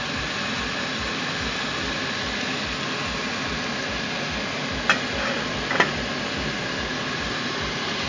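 A pan of sausage and vegetables in a coconut-milk sauce sizzling and bubbling steadily on the stove. Two short sharp clinks come about four and a half and five and a half seconds in.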